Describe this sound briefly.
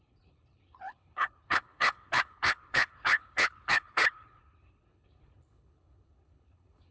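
Turkey call worked to imitate hen yelping, to coax a gobbling tom in.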